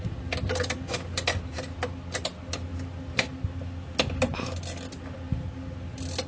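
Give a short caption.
Ratcheting box-end wrench clicking in short, irregular strokes as it slowly backs off the upper bolt of a 2011 Toyota RAV4's rear shock absorber, with little room to swing. A faint steady hum runs underneath.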